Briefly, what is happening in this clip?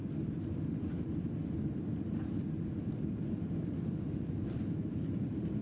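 Boeing 767-300 jet engines at takeoff power, heard from inside the cabin over the wing: a steady, loud, deep rumble through the takeoff roll, liftoff and initial climb.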